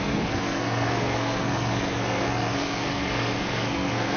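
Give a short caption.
A 1966 Ford Super Duty fire truck's engine running steadily under load, driving its fire pump at about 225 psi, with the steady hiss of the water stream from a 1-1/2 inch hose nozzle over it.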